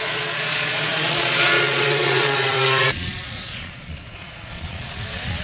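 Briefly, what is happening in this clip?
Drag-racing ATV engines at full throttle, the pitch climbing steadily as the quads launch and accelerate.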